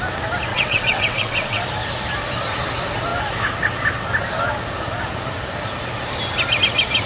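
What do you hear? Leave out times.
Distant woodpecker drumming.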